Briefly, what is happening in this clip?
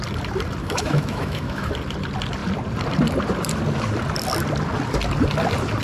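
Small waves lapping against the shoreline rocks, with wind on the microphone and a few light taps and clicks scattered through it.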